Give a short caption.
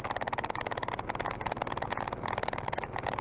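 ATV engine running under way on a gravel road, a steady low engine note under a rough rush of tyre and wind noise.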